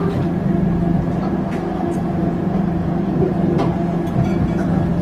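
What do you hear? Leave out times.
Tejas Express passenger train arriving at a station: a steady hum and low rumble, with a few faint clicks.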